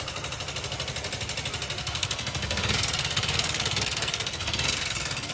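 Suzuki Gixxer SF Fi single-cylinder engine running in neutral with a fast, even ticking clatter from the top end, louder for a couple of seconds around the middle. The mechanic traces the noise to oil starvation: a worn camshaft, metal powder in the head and a seized rocker bearing.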